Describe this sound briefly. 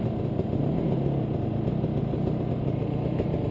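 Enduro dirt bike engines idling.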